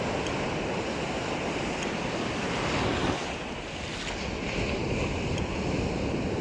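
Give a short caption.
Ocean surf washing in around the feet in shallow water, a steady rush that swells louder several times as waves break and sweep in, with wind buffeting the microphone.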